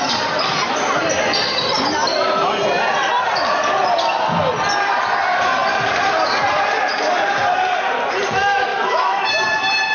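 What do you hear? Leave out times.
Basketball game in an indoor arena: a ball bouncing on the court under a steady din of crowd and player voices.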